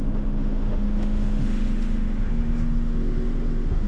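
A low, steady rumble inside a car cabin, with sustained low tones that shift pitch in steps every half second to a second.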